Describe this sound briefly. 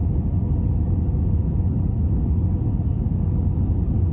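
Steady low roar of jet engines and rushing air inside the cabin of an Airbus A320-family airliner descending on approach with its flaps extended, with a faint steady hum above the rumble.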